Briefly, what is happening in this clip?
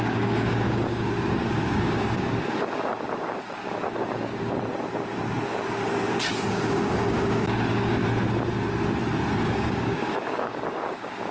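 Diesel engines of heavy earthmoving machines running under load: a DISD SD300N wheel loader pushing sand, with a crawler bulldozer and dump trucks working alongside.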